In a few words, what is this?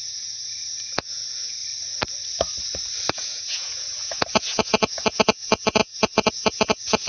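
insects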